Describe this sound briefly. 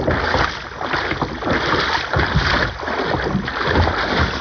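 Water splashing and lapping around a kayak moving along a river.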